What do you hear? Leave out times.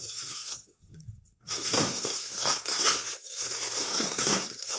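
Shiny metallic gift wrap being torn open by hand, a dense crinkling and rustling.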